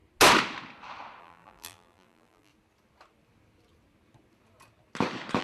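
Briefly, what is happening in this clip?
Over-and-under trap shotguns firing at clay targets.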